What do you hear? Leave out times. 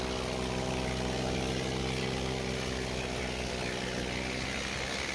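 Tractor diesel engine running steadily and loudly.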